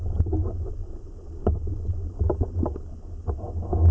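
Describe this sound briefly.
Mountain stream water heard from a camera held underwater: a steady low rumble with scattered clicks and knocks.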